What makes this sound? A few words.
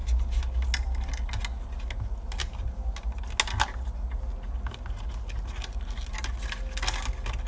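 tweezers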